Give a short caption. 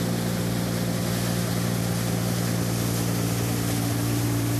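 Engine-driven crop thresher mounted on a three-wheeler, running at a steady speed with its threshing drum and blower turning as it works a crop.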